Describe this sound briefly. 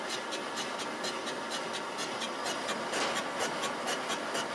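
Milling machine turning an auto-feed boring head as its cutter skims the face of an aluminium air-cooled Volkswagen cylinder head.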